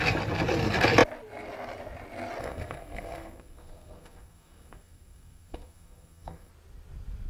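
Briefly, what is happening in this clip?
Hand-cranked corn grinder with grooved metal plates grinding lye-treated corn into fresh masa.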